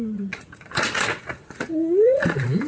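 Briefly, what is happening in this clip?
A voice humming in three long, rising-and-falling "mm" glides, with sharp crackling and rustling in between as raw beets and their leafy tops are handled over a foil roasting pan.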